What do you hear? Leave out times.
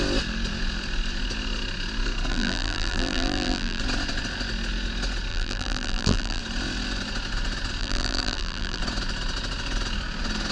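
Dirt bike engine running while the bike is ridden over trail, its pitch rising and falling with the throttle, with scattered knocks and rattles from the bike over rough ground.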